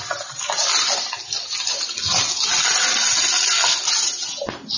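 Diced potatoes sizzling in oil in a coated frying pan while a silicone spatula scrapes and turns them: a steady frying hiss with short scrapes and stirring strokes, fading near the end.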